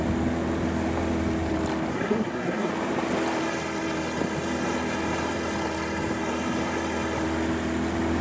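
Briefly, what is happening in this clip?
Small fishing boat's outboard motor running steadily at cruising speed: a constant engine drone with wind and rushing water mixed in.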